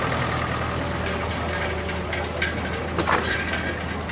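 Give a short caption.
Vehicle engine idling with a steady low hum.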